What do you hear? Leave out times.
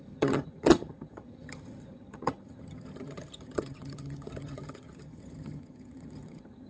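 Handling an Oxone electric food steamer's clear plastic trays and lid.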